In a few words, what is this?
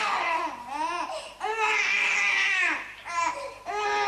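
baby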